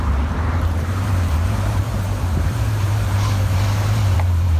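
Ferrari 812 Superfast's 6.5-litre naturally aspirated V12 idling with a steady low rumble.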